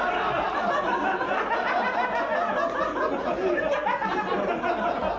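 Live audience laughing together, a long unbroken wave of laughter from many people in reaction to a joke's punchline.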